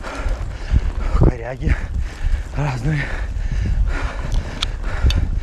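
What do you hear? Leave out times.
Mountain bike riding over a bumpy dirt trail: a continuous rattle and knocking of the bike with tyre noise, under a steady low rumble of wind on the camera microphone.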